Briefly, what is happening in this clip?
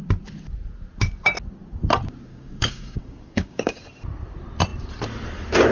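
Bricks being lifted off a motorhome roof and thrown to the ground: a quick series of sharp knocks and clinks.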